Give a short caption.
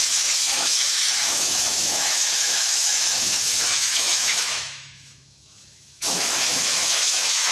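Compressed-air paraffin gun spraying a penetrating-oil mix in a steady, loud hiss.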